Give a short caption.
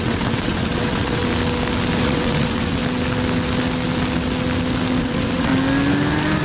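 Open-wheel formula race car engine under hard throttle, heard onboard with heavy wind rush.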